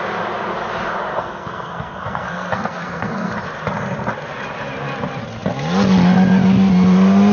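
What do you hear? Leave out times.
Rally cars on a special stage, passing one after another at full throttle. Each engine climbs in pitch and drops back at every upshift.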